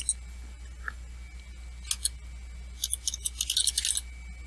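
Computer keyboard typing: a few single clicks, then about three seconds in a quick run of about a dozen key clicks as a short word is typed.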